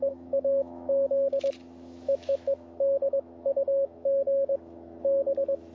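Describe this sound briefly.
Morse code (CW) keyed as short and long tones of about 600 Hz from a QRP ham radio transceiver on 17 metres, over a steady low hum.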